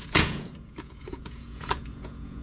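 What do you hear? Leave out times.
Food storage containers being handled.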